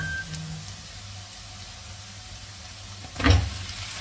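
Minced ginger and garlic sizzling gently in butter in a nonstick pan, with a light click near the start. About three seconds in, a loud short thud as a bowl of chopped onions is tipped into the pan.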